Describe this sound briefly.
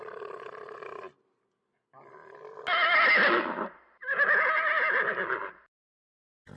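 A horse whinnying several times, each call with a shaky, wavering pitch.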